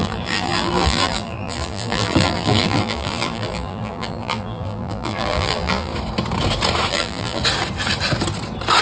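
Folded paper rustling and rubbing as it is handled and pressed together, with small clicks, louder for about the last second.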